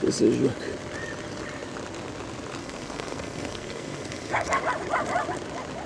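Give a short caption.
Short bursts of a person's voice.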